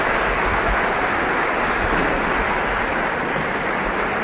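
Audience applauding, a steady wash of clapping that eases off slightly near the end.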